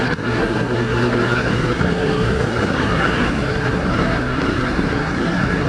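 Single-cylinder Honda CG Titan motorcycle engine running steadily at highway speed, heard from the rider's helmet with wind rushing over the microphone.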